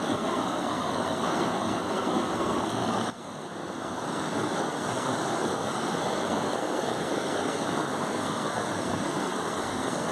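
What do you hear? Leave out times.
Steady rush of fast-flowing water from a rocky stream or waterfall.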